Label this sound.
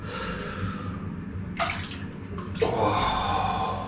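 pool water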